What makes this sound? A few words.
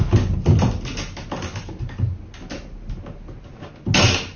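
wing nut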